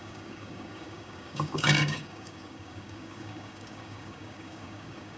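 A single short knock of the grinder jar against the steel bowl about one and a half seconds in, over a steady low hum, while thick ground poppy-seed paste is emptied from the jar.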